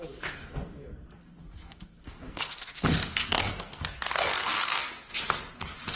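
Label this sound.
packing tape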